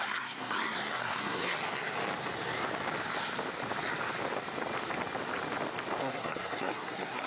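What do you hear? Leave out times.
Military jet engines at take-off power, loud and continuous, as combat jets roll down the runway and climb away.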